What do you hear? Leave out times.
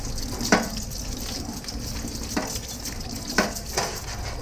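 Tap water running steadily into a stainless steel sink while a toothbrush scrubs a Dungeness crab's shell, with scattered clicks and knocks of shell and legs against the sink.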